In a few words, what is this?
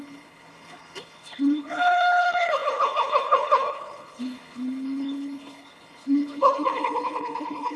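voice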